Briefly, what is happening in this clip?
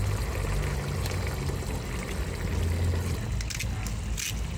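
Tomato sauce simmering and bubbling in a pan on a portable gas camp stove, over the burner's steady low rush.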